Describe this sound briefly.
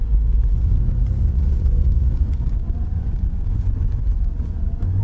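Lada Niva 4x4 engine heard from inside the cabin: a low steady rumble.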